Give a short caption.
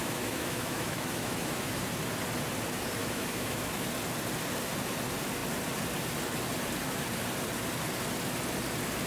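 A steady, even rushing noise that never pauses or changes.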